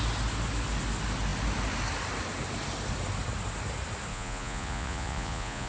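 Steady rushing and low rumble of wind buffeting a phone's microphone while riding a bicycle, easing a little towards the end.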